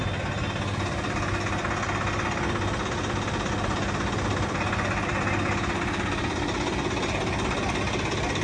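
Swaraj 963 FE tractor's three-cylinder diesel engine idling steadily.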